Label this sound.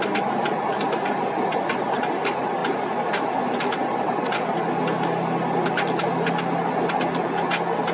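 ambience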